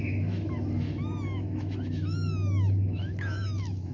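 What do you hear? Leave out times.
Newborn kittens mewing as the mother cat licks them.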